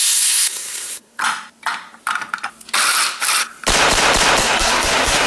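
Bacon sizzling in a frying pan. After that come several short irregular bursts, matching an electric food chopper being pulsed. From about three and a half seconds in, a loud rapid rattle runs at about five strokes a second for roughly two seconds.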